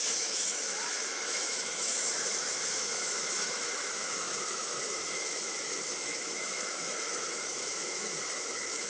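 Large rump steak searing on a hot cast-iron pan with a steady sizzle. It is brightest just after the meat is pressed down, then settles to an even hiss.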